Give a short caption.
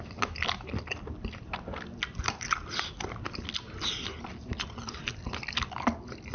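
Close-miked chewing and crunching of spicy pork cartilage (odolppyeo), a run of irregular wet crunches and clicks.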